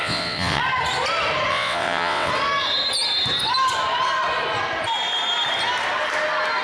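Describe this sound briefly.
Indoor volleyball rallies in a gymnasium: players' shouts and calls over the smack of ball hits, echoing in the hall.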